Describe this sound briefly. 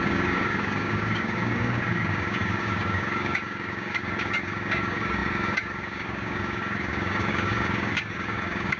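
Steel tyre lever clanking and scraping against a steel wheel rim as a tyre bead is pried on by hand.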